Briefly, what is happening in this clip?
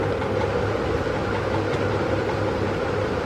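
A steady background hum, with a few faint soft clicks and rustles of folded paper petals being handled and glued with a glue stick.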